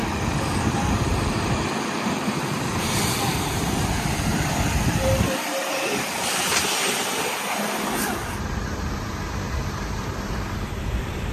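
Mercedes-Benz HGV's diesel engine running as the truck pulls a heavily loaded low-loader slowly past, with two spells of hissing about two and a half and six and a half seconds in.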